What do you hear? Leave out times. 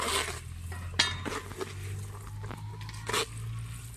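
Hands tossing and lifting oiled, boiled noodles in a plastic colander: irregular soft squishing rustles.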